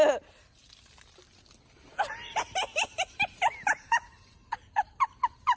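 A person laughing: a quick run of short, high-pitched bursts, about four a second, starting about two seconds in and going on nearly to the end, after a brief shout right at the start.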